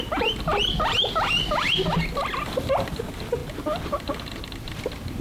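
Guinea pig squeaking: a rapid, faint run of short rising squeaks, about four or five a second, that dies away about three seconds in.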